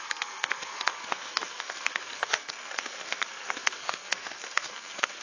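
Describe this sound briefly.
Studio audience and coaches applauding, many sharp individual claps over a steady wash of clapping.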